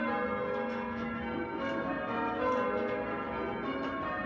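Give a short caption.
A ring of eight Taylor tower bells, cast in 1898 and 1901, rung full circle by ropes in change ringing. The strokes follow one another in an even, unbroken stream of overlapping ringing tones.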